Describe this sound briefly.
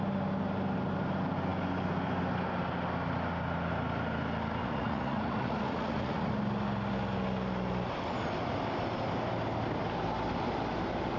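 Heavy diesel trucks passing on the highway one after another.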